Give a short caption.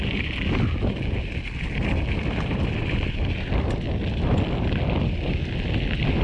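Wind buffeting the microphone of a handlebar-mounted camera while a mountain bike rattles and knocks over a rough dirt trail.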